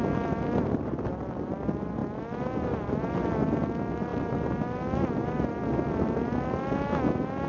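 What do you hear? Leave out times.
Parrot Disco fixed-wing drone's electric motor and propeller running in flight: a buzzing whine that keeps rising and falling in pitch.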